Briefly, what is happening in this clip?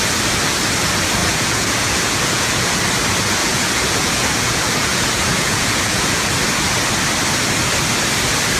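Steady rush of a rocky river tumbling over boulders in the gorge below.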